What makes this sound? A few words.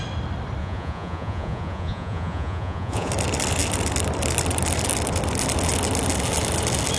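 gunpowder pouring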